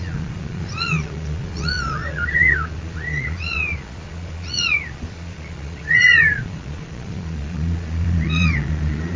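Newborn kittens mewing: about ten short, high, thin cries, each rising then falling in pitch, the loudest about six seconds in.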